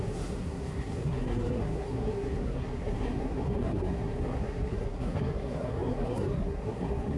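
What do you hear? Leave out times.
Taiwan Railways EMU800 electric commuter train heard from inside the carriage while running: a steady low rumble of wheels on rail with scattered clicks.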